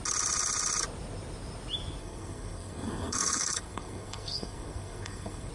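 Iwasaki grass cicada buzzing in two short, fast-pulsed bursts, the first near the start and a shorter one past the middle, with a few sharp camera shutter clicks and two brief bird chirps in between.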